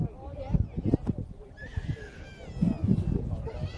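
Breeze buffeting the microphone in uneven low rumbles, with voices around and a high, wavering cry about two seconds in.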